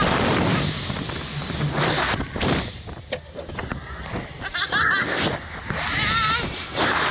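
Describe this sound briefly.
Wind rushing over the ride camera's microphone in surges as the reverse-bungee capsule swings. Two riders are whooping and laughing in short bursts.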